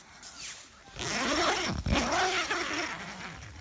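A voice whose pitch rises and falls in several short arcs, over a rustling hiss; it starts about half a second in and fades toward the end.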